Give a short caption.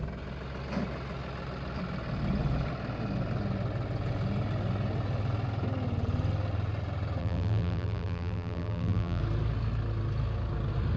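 Tractor diesel engine running steadily while working a front loader through a soil heap.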